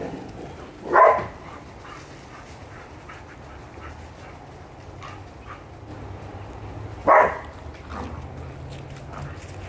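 A dog barks twice, single short barks about six seconds apart, with faint rustling between them.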